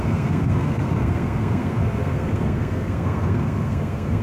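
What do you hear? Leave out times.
A car driving along a road.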